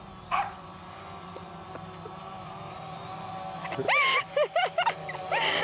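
Small white bichon frise dog vocalising: a sharp falling yelp at the start, a short call a second later, then a quick run of high yappy barks and a wavering howl near the end. Under it runs the steady hum of a quadcopter drone's propellers, growing slowly louder.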